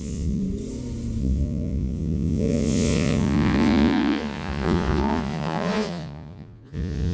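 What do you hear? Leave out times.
Rally car engines running hard on a gravel stage. The first grows from faint to loud and holds at high revs.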